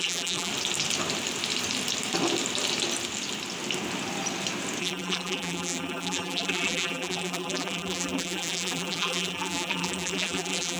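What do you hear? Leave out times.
Fish-roe fritters deep-frying in a pan of hot oil.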